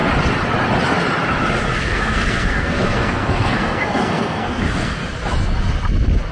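Freight train of mostly empty intermodal flat wagons rolling past at speed: a steady rumble of wheels on rail with a faint high wheel squeal through the first half. Near the end, as the last wagons go by, wind buffets the microphone.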